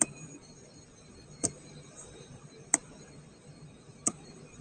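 Four sharp clicks of a computer pointer button, about one and a third seconds apart, made while clicking and dragging to resize an image on screen.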